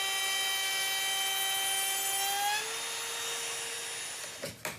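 Handheld router with a flush-cut bit running at speed, a steady high whine that rises in pitch almost three seconds in and then fades away. A few short knocks near the end.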